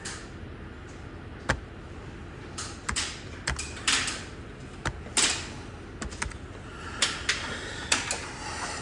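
Keys tapped on a computer keyboard: irregular keystrokes and clicks, some in quick runs, with short pauses between.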